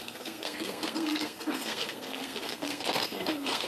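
Light clicks and rattles of small objects being handled by hand, under a low wavering coo-like tone.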